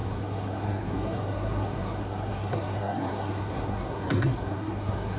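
Kitchen sounds while cooking oil is poured into a frying pan on a glass cooktop: a steady low hum with a hiss underneath, a light click about two and a half seconds in, and a sharp double knock near four and a half seconds in.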